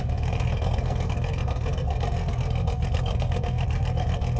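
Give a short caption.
LS-family V8 with an aftermarket Texas Speed stage 1 VVT camshaft, cruising steadily with a deep exhaust note.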